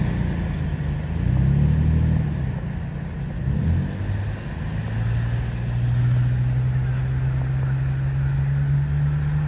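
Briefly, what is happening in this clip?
Motor vehicle engine sound.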